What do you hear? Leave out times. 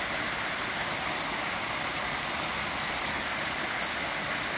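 Water from a small spring splashing down over rocks in a steady, unbroken rush.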